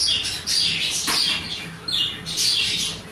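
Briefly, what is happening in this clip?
Birds calling in a quick run of short, high chirps and squawks, over a faint steady hum.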